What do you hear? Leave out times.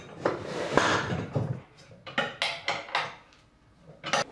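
Irregular knocks, clinks and rubbing of a large wooden band-saw wheel being handled and fitted onto its steel wheel mount.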